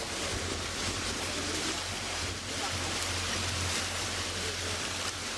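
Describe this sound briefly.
Steady low drone of a llaut's engine under way on a choppy sea, mixed with wind buffeting the microphone and the wash of waves against the hull.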